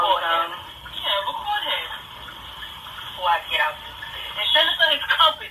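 Muffled, thin-sounding speech from the dashcam video's soundtrack, played back through a laptop's speakers and picked up by a phone, in several short spurts.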